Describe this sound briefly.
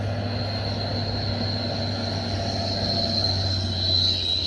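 Mitsubishi Fuso FN627 6x4 truck driving past: a steady engine drone and tyre noise.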